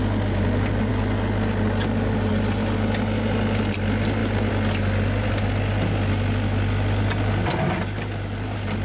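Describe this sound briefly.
Excavator's diesel engine running steadily under load, with repeated knocks and clatter from the digging work.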